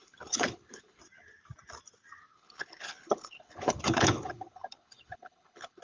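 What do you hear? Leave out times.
Plastic toy truck knocking and clattering as rabbits push at it and feed from its load of greens.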